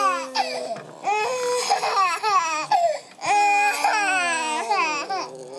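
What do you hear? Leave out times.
French bulldog howling along with a crying baby: a series of long, wavering cries that slide down in pitch, the dog's howl and the baby's cry overlapping, with short breaks between them.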